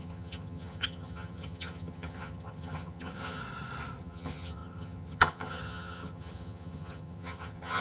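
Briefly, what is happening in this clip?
A person eating Chapagetti black-bean instant noodles close to the microphone: wet chewing and smacking with many small clicks.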